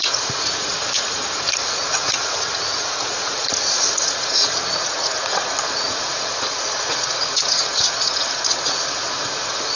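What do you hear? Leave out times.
Close-miked eating sounds: irregular wet clicks and smacks of chewing, along with the squish of rice being mixed by hand with fish curry on a plate.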